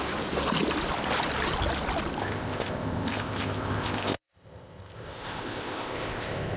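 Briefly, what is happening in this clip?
Ocean surf breaking and washing up the beach in slow swells, with wind on the microphone.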